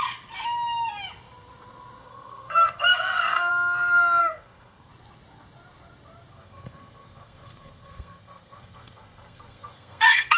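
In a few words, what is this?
rooster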